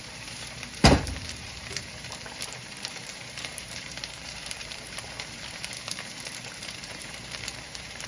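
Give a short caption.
Eggs and kimchi fried rice sizzling and crackling in a hot frying pan: a steady hiss speckled with small pops.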